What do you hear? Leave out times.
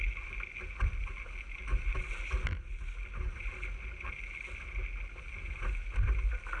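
RS600 sailing dinghy under way: water rushing and splashing along the hull, with wind rumbling on the microphone.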